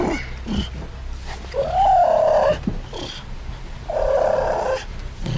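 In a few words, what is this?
cougar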